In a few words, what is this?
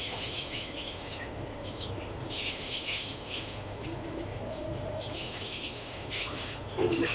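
pouring water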